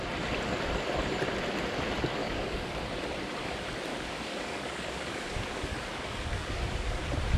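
Steady rushing of a woodland stream, with a few low thumps near the end.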